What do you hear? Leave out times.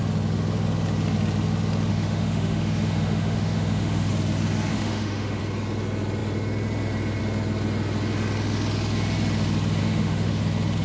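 Simplicity lawn tractor engine running at a steady speed as the tractor drives slowly over snowy, muddy ground towing a trailer loaded with wood.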